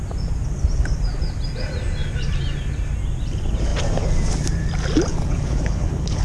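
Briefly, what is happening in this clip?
Small birds chirping on and off over a steady low rumble.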